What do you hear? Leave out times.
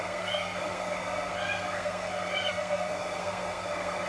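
A hair dryer runs with a steady whir. Over it, a Norwegian Forest Cat kitten gives several short, high, faint mews.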